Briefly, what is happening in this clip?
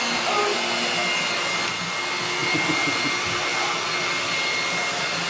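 Corded stick vacuum cleaner running steadily: rushing air with a constant motor whine.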